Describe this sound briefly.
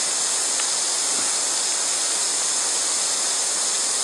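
Steady outdoor background hiss in the bush, strongest in a high band, with no distinct events.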